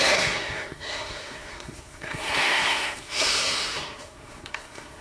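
A woman's heavy, frustrated breaths: a sharp one at the start, then two more close together a little past halfway.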